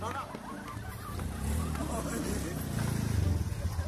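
Small automatic motor scooter engine running as it is ridden, growing louder about three seconds in as it comes up close. Voices talk over it.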